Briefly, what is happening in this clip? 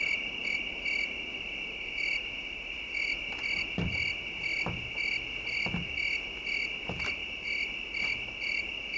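Crickets chirping: a steady high trill.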